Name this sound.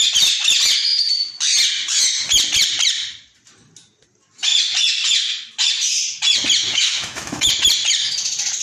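parakeet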